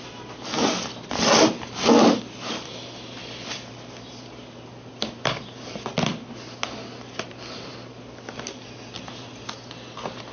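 Drone packaging being handled: three short rasping swells, like a zip or tearing wrap, about half a second in, then scattered clicks and taps of parts being set down, over a faint steady hum.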